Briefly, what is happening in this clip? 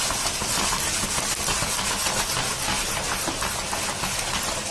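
Palms patting a ball of ragi (nachni) bhakri dough flat on a flour-dusted steel plate.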